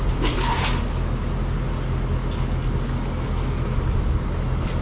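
Steady low mechanical hum, like a motor running, with a few brief rustles in the first second.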